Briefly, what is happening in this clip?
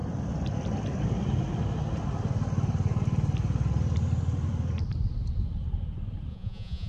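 A motorcycle passes by.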